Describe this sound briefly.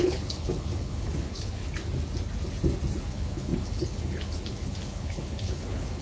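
Eggplant omelette frying in oil in a pan: a steady crackling sizzle with scattered pops.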